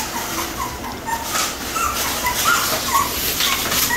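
Two-week-old Rottweiler puppy whimpering: a string of short, soft, high-pitched squeaks, about three a second.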